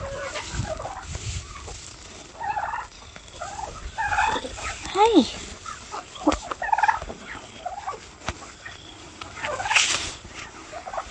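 Poultry calling and clucking: many short scattered calls, with a louder rising-and-falling call about halfway through.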